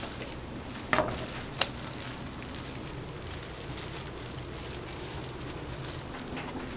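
Kitchen work at a kimbap station: two knocks, about a second and a half and one and a half seconds in, from a large knife cutting through a kimbap roll onto a plastic cutting board, over a steady low hum of kitchen background.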